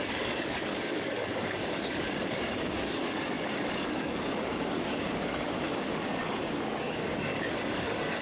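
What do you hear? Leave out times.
Freight train of tank cars and boxcars rolling past close by, a steady loud rumble with wheels clattering over the rail joints.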